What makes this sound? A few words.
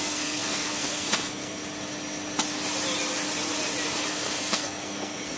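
log saw machine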